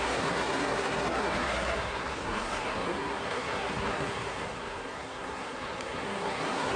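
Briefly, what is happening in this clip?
Sea swell breaking and washing against shoreline rocks.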